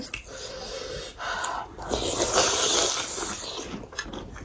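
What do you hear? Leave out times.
Noodle soup being eaten close to the microphone: loud slurps of noodles, a long one late on, with chewing and sharp clicks of metal forks and spoons against the plates.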